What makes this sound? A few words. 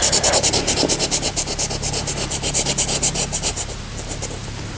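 marker pen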